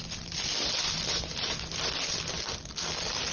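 A clear plastic bag of small tools crinkling and rustling in irregular bursts as it is opened and handled.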